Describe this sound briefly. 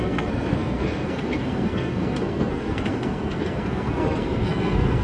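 Loaded freight cars (tank cars, boxcars and a lumber flatcar) rolling past: a steady noise of steel wheels on the rails.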